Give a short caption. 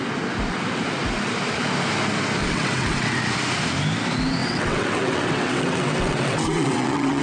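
Diesel pickup and SUV engines revving and accelerating hard at drag-race launches, their pitch sweeping up and down.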